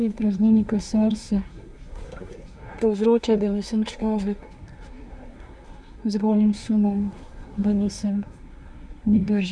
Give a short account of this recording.
reading poem Pošast ali Metulj? (Mostru o pavea?), Pier Paolo Pasolini